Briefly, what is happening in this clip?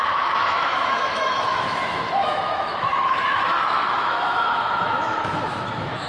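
Volleyball rally in a gym: players and spectators call out and shout throughout, with a few sharp thumps of the ball being hit.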